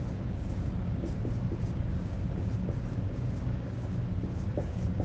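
Marker writing on a whiteboard: faint short scratchy strokes as words are written, over a steady low room hum.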